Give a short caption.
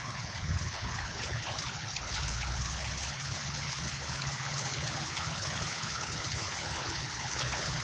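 Steady rain falling, with scattered sharper ticks of individual drops striking close by.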